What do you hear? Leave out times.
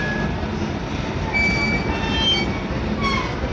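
EV-E301 series battery electric train pulling away over the station's points, its wheels giving sharp, irregularly spaced clacks as they cross rail joints and switches, about seven in all.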